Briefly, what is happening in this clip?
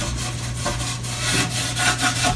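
Shellac-soaked pad rubbed in circles over the wooden bowl of a Persian tar, a soft, uneven swishing of cloth on wood.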